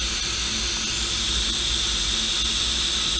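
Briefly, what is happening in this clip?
Steady hiss with a faint low hum, unchanging throughout: background noise with no distinct events.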